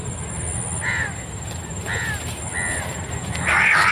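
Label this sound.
crow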